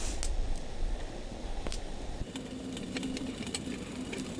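Wind buffeting the microphone, a low rumble with two sharp clicks, cuts off abruptly about two and a half seconds in. After it the sound is quieter: a faint hum and a string of light ticks as a hand lifts the wire handle of a stainless steel kettle on a camp gas stove.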